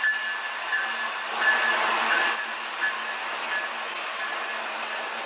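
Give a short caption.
A CN freight train passing close at speed: its diesel locomotives rumble by, giving way to the steady rolling noise of steel wheels on rail.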